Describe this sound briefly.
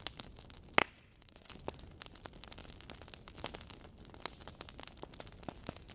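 Wood fire crackling in a fireplace: a dense, irregular run of small pops and snaps over a faint steady low rumble.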